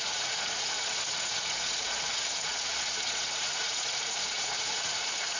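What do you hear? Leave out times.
Steady sizzling hiss from food cooking in a pan on the stove, with no stirring strokes or knocks standing out.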